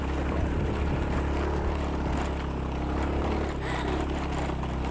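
A vehicle's engine running steadily on the road, a constant low hum with road rumble.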